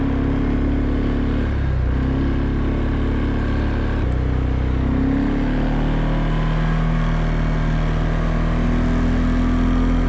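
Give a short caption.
An ATV's engine running as the four-wheeler is ridden, its pitch rising and falling with the throttle.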